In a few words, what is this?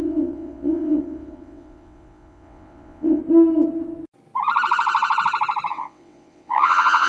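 owl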